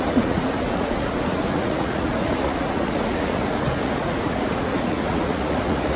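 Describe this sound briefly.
Steady rush of fast river rapids, white water pouring over rocks.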